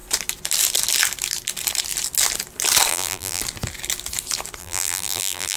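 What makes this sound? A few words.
card pack wrapper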